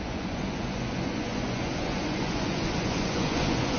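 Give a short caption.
Steady rushing rumble of an express train pulling into the station, growing gradually louder as it approaches.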